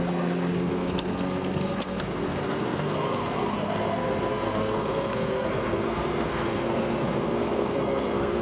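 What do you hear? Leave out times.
FlightStar ultralight's two-stroke engine running while the aircraft taxis on grass.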